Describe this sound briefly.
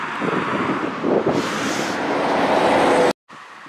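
Single-engine Cessna's piston engine and propeller at takeoff power, growing steadily louder as the plane rolls past, with wind buffeting the microphone.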